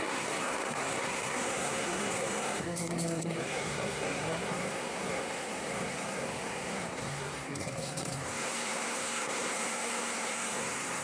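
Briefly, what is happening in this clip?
Plow truck's engine running steadily, its pitch wavering slightly.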